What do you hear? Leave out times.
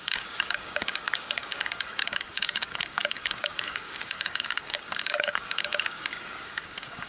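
Heavy rain: raindrops tapping irregularly on the camera over a steady hiss of rain.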